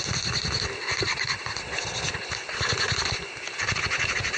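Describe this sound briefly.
A wooden dowel rubbed back and forth along the edge of a leather knife sheath, burnishing the edge: repeated scratchy rubbing strokes, with a few sharp clicks from the handling.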